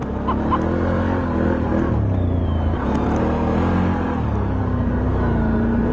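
Can-Am Outlander 1000 XT-P ATV's V-twin engine running under way, its pitch sagging and climbing again a couple of times as the throttle is eased and opened.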